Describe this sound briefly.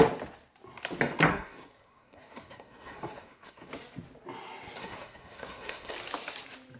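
Cardboard box and packaging being handled: scraping, rustling and knocking of cardboard as a large box is lifted apart and its contents pulled out.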